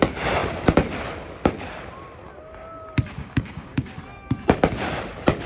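A Winda "Rainbow" 500 gram consumer firework cake firing: a run of sharp bangs from shells bursting overhead, irregularly spaced, bunched near the start and again near the end, with fewer in the middle.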